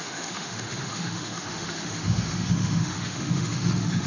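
Steady background noise that sounds like running water. A low rumble joins it about two seconds in and grows louder.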